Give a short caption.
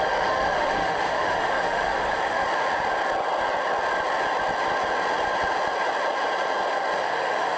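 Pressure washer jet spraying underwater in a swimming pool, a loud steady rushing hiss heard through an underwater camera, with a thin steady tone running through it.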